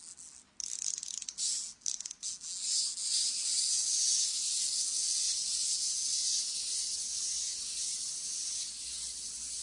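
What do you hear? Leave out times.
The small wind-up clockwork motor of a cardboard 3D-puzzle giraffe toy whirring as it drives the legs, a high hissing buzz.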